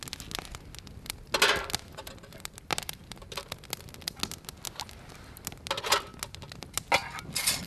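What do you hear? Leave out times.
Wood campfire crackling throughout, with a run of louder clinks and rattles of metal camp gear: a copper scoop and a steel cup.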